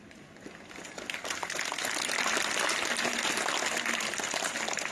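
Audience of schoolchildren breaking into applause about a second in, a dense patter of many hands clapping.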